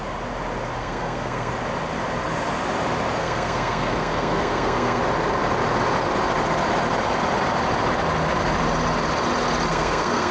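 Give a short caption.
Class 168 Clubman diesel multiple unit passing.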